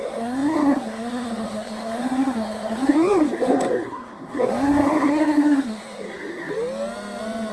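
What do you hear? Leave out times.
Radio-control model plane's motor and propeller heard from on board, the pitch rising and falling constantly with the throttle.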